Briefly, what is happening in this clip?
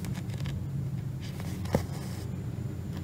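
Embroidery floss being pulled through 14-count aida fabric with a needle: soft rustling swishes of thread through cloth, one after another.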